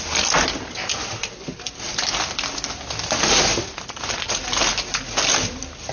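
Irregular rustling and crinkling close to the microphone, with a few faint clicks and a soft low knock near the end.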